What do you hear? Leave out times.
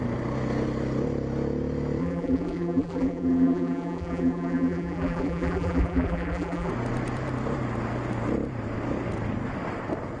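Dirt bike engine running under way, its pitch rising and falling repeatedly as the rider opens and closes the throttle.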